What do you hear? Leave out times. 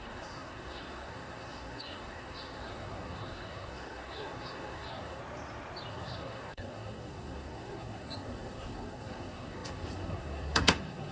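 Outdoor ambience with birds chirping.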